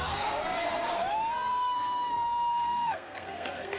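Boxing crowd shouting and cheering. One voice holds a single long, high shout for about two seconds, starting a second in and breaking off near the end.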